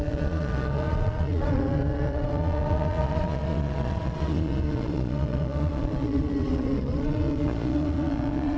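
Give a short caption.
Kawasaki Ninja sportbike engine heard from on board while riding, running at steady revs with its pitch drifting slowly up and down.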